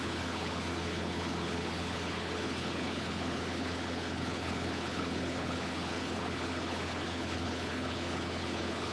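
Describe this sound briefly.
Aero Boero AB-115 light aircraft's single piston engine and propeller running steadily at power while climbing out after take-off, heard inside the cockpit as a loud, unchanging low drone.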